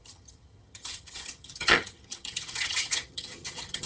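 Trading cards being handled and shuffled in gloved hands: soft, irregular rustling and crinkling that starts about a second in, with its loudest crinkle just before two seconds.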